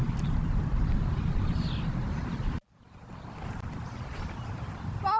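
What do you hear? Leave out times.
Outdoor field ambience: a low rumble of wind on the microphone.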